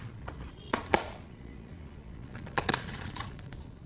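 Pocky snack packaging being handled: scattered sharp clicks and light crinkles of box and wrapper, the loudest click about a second in.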